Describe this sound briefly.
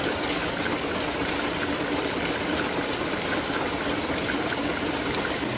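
Heavy-duty needle loom for narrow fabric running at production speed. It is built to weave tape over 100 mm wide and over 3 mm thick, and gives a steady, dense mechanical din with a weighty sound.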